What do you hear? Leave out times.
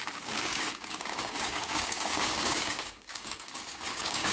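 Plastic mailer bags crinkling and rustling as they are handled and pulled about.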